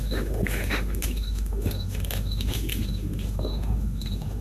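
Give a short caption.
Belgian Malinois chewing and tearing at a raw whole chicken, with scattered sharp crunches and clicks.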